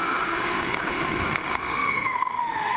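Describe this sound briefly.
Onboard sound of a radio-controlled truggy (a Hong Nor X2CRT under a Tonka truck body) being driven. Its motor's pitch rises and falls continually with the throttle over the rattle and rumble of the chassis and tyres.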